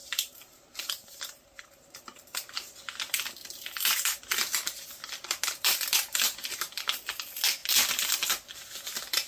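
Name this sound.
plastic wrapper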